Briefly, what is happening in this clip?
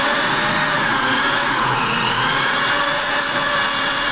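Corded electric hand drill running steadily under load, boring a hole through the metal tube frame of a round baler.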